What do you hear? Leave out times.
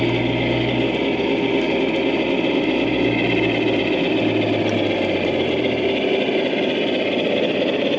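Large-scale model train with an onboard QSI sound decoder playing diesel locomotive engine sound through its speaker as it runs along the track. The low engine note steps up and down.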